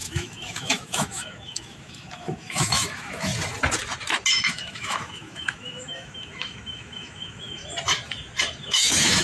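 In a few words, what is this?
angle grinder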